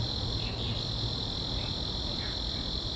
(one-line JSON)
{"title": "福州山公園, Da'an District - Frog and insects sound", "date": "2015-07-05 20:04:00", "description": "In the park, Sound of insects, Frog sound\nZoom H2n MS+XY", "latitude": "25.02", "longitude": "121.55", "altitude": "22", "timezone": "Asia/Taipei"}